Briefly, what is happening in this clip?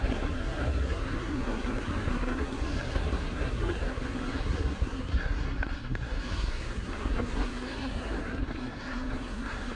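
Mountain bike riding down dirt singletrack, heard as wind buffeting the camera microphone over tyre noise on the dirt.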